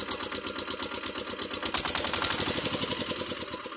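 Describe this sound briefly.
Pasquali 991 tractor's engine running with a rapid, even chugging as the tractor is driven, shortly after a cold start.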